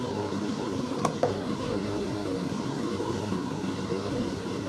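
Onions and ground spices frying in a pot over a high gas flame, giving a steady sizzle.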